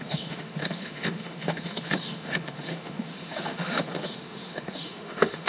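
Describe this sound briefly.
Phillips screwdriver backing screws out of a 2003 Nissan Pathfinder's plastic door trim panel: scattered small clicks and taps of the tool on the screws and plastic, some sharper than others, with faint short high chirps in the background.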